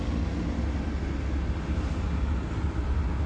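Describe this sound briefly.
Small pickup truck driving along a road, heard from its cargo bed: a steady, heavy low rumble of engine and road noise.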